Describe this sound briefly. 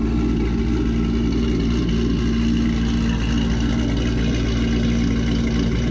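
Corvette C5 Z06's cammed LS6 V8 idling steadily through long-tube headers, a catless X-pipe and Corsa Extreme axle-back exhaust, a deep even purr from the tailpipes.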